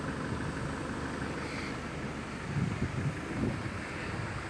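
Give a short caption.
Land Rover Defender 110 engine idling steadily.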